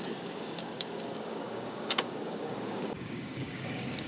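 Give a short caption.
Scattered sharp clicks and light metallic clinks of tools and parts being handled on an engine's top end, over a steady background hiss.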